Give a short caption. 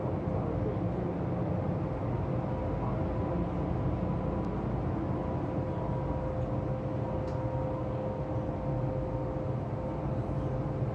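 MTR M-Train standing at a platform with its doors open: its on-board equipment and ventilation hum steadily.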